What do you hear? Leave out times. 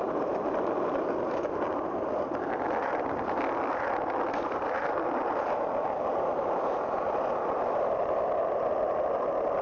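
Skateboard wheels rolling on asphalt street, a steady gritty rolling rumble.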